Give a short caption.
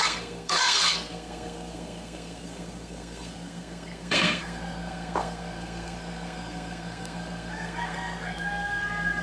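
A utensil scraping the last curry sauce out of a cooking pan into a dish: about ten quick, loud scrapes in a row.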